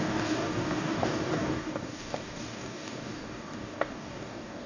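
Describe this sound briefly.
Risotto sizzling in a wok as a wooden spatula stirs it.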